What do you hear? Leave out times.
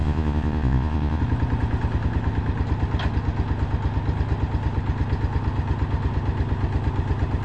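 Massey Ferguson 200 Turf tractor's three-cylinder engine running with a steady, rough pulse as the tractor is driven forward. It is not firing on all three cylinders, the owner thinks, and is starved of fuel and kept going with ether.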